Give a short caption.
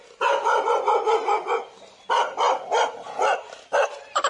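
Dog barking excitedly: two long volleys of rapid barks.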